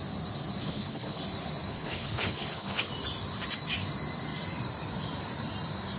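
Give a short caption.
Insects chorusing outdoors: a steady, high-pitched shrill that does not let up, with faint short ticks here and there.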